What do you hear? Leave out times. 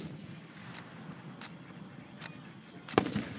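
Aerial fireworks shells bursting in a finale barrage: about a dozen sharp bangs at uneven intervals, with two longer spells of rushing noise between them.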